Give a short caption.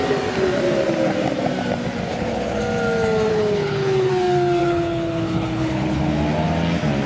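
A group of sport motorcycles racing on a circuit, several engines revving at once. Their pitches repeatedly climb and fall as the bikes accelerate and pass.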